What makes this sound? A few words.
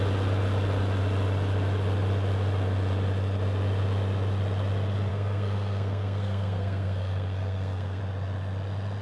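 skidder engine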